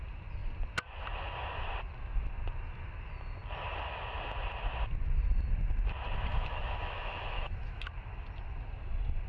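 Handheld airband scanner radio breaking squelch three times, each a burst of static hiss about one to one and a half seconds long, the first starting with a sharp click. A steady low rumble runs underneath.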